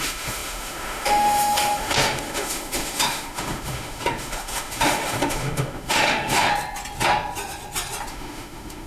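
Metal clinks and knocks as a steel tractor grille is shifted and wiggled on its lower mount to line up its slotted bolt holes. A short ringing tone comes just before the first of about six sharp clinks.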